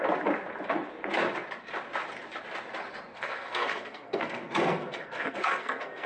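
Drawers of a small wooden chest being pulled open and rummaged through, a run of irregular knocks and clatters.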